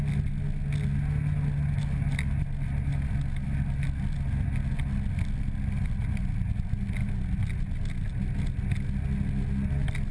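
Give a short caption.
ATV engine running under way on a rough gravel trail, a steady low drone that rises a little in pitch now and then as the throttle is opened. Scattered knocks and rattles from the machine jolting over bumps.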